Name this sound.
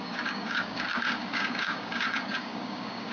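Rubik's cube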